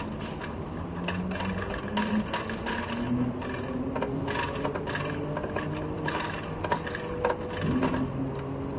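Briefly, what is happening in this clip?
Screwdriver turning a screw out of a photocopier's sheet-metal bracket: irregular small metal clicks and ticks.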